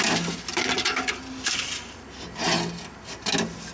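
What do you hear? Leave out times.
Flexible aluminium foil ducting crinkling and rustling as it is handled and stretched, in irregular short bursts with a couple of sharp clicks in between.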